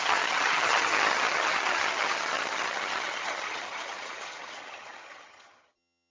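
Audience applauding in a dense, steady clatter that gradually fades and then cuts off about five and a half seconds in.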